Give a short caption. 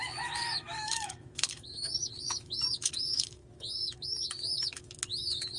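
Pigeon squabs in the nest giving high-pitched begging peeps in quick repeated runs, with wing flapping and short clicks mixed in.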